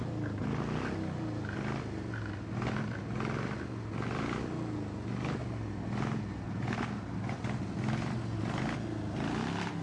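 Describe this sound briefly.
Several old tractor engines running together.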